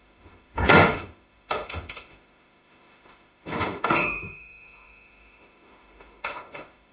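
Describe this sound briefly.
A handful of separate metal knocks and clunks from tools and a starter motor being handled at a workbench vise.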